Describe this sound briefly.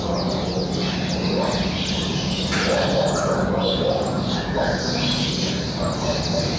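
Small birds chirping and calling in a dawn chorus, many short calls overlapping throughout, over a faint steady low hum.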